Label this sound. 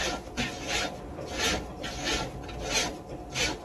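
hand on wheel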